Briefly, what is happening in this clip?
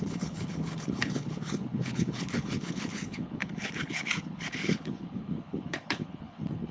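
A steel kitchen knife drawn again and again through a handheld pull-through knife sharpener, a fast series of short scraping rasps.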